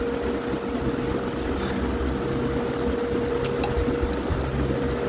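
Steady machine hum in the room, with one constant mid-pitched tone over a low rumble; a few faint clicks about three and a half seconds in.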